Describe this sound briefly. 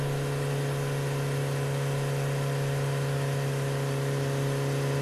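A small electric motor humming steadily at one even pitch.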